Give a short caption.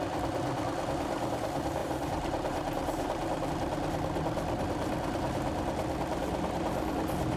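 Riccar 2200 computerised sewing machine running steadily at speed, stitching through two layers of canvas.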